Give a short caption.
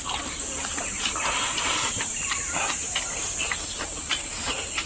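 A steady, high-pitched chorus of insects buzzing throughout.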